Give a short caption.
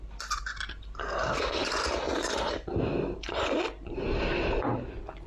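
Close-miked wet mouth sounds of drinking and swallowing a green jelly drink.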